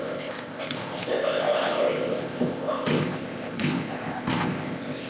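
Basketball bouncing on a hardwood gym floor, a few separate thuds with the echo of a large hall, under spectators' voices and a few brief sneaker squeaks.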